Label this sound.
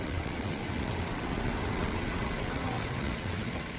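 road vehicle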